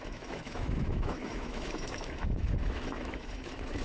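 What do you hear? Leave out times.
Mountain bike descending a dry dirt singletrack: tyres rolling and crunching over loose dirt and rock.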